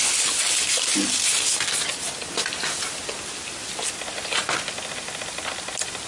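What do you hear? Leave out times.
Eating sounds up close: chewing and fingers picking through fried chicken fingers and crinkle-cut fries in a foam takeout box.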